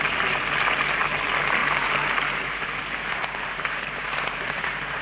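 Marinated chicken pieces frying in very hot oil in a pan: a steady, dense sizzle with many fine crackles.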